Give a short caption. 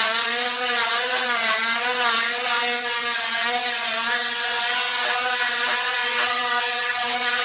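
Oscillating multi-tool buzzing as its blade cuts a groove into hardwood floorboards along a seam, its pitch wavering with the pressure on the blade.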